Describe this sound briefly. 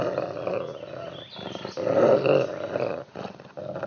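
Mexican gray wolf pups whimpering and squealing in many short rising-and-falling cries, mixed with rough growling as the adult wolf mouths and pins them.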